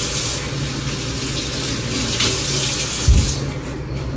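Kitchen faucet running into a stainless steel sink, then turned off about three and a half seconds in, with a dull thump just before it stops.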